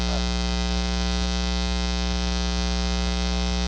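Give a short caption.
Steady, loud 60 Hz mains hum with a stack of higher harmonics: ground-loop noise induced into the camera's audio by running the camera from its AC adapter while recording.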